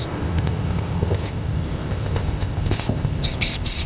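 Birds chirping: a quick run of high, repeated chirps near the end over a steady low background rumble with a few faint taps.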